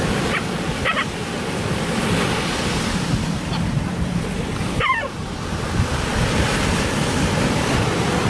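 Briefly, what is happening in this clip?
Surf breaking on a beach: a loud, steady rush of waves.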